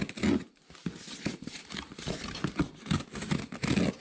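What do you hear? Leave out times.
A knife blade cutting through the packing tape and cardboard of a shipping box, with irregular scraping, tearing and crackling as the blade is drawn along and the box is handled.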